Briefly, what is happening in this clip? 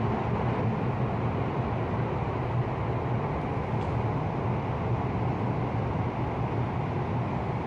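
A CRH380A high-speed train moving through an underground station behind platform screen doors.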